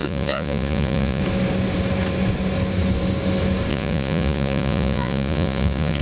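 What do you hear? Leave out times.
Steady cabin noise of a regional jet taxiing after landing: engines at idle and cabin air making a constant hum with a few steady tones.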